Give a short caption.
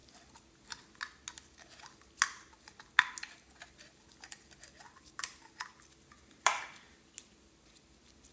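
Clear orange slime being pulled out of its plastic jar and squeezed in the hands: irregular sticky clicks and wet pops, with a few sharper, louder ones.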